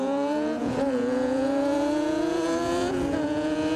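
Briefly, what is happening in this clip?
Motorcycle engine accelerating hard.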